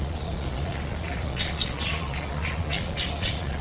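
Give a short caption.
Birds chirping.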